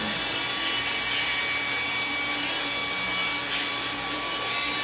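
Handheld hair dryer running steadily: a constant high motor whine over rushing air.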